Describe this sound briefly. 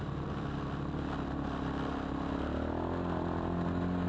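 Single-cylinder four-stroke ATV engine running on a dirt trail ride.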